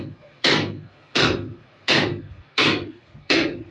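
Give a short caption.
A mason's steel trowel striking a rough cement-plastered wall in repeated sharp blows.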